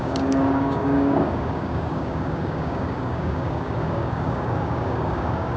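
Steady low background noise of a room, with a faint pitched hum for about a second near the start and a couple of light ticks from paper being handled.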